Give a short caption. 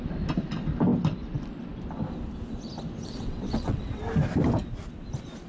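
Wooden boards being handled and shifted by hand: several knocks and scrapes.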